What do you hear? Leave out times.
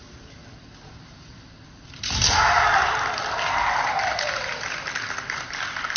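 Kendo bout: several sharp cracks of bamboo shinai striking armour.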